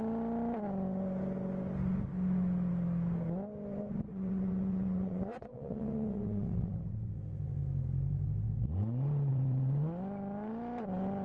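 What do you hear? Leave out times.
BMW M3 E92's V8 through a Meisterschaft aftermarket exhaust, driven hard through the gears: the engine note climbs steadily in each gear and drops sharply at each upshift, several times over.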